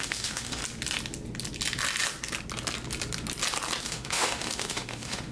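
Foil wrapper of a baseball card pack crinkling and crackling as hands crumple and pull it open, with louder rustles about two seconds in and again near four and a half seconds.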